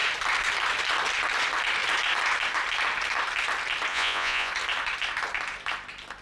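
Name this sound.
audience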